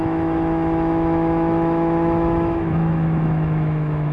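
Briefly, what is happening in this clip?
Triumph Street Triple S three-cylinder engine through an SC Project SC1-R slip-on exhaust with its dB killer fitted, on the move.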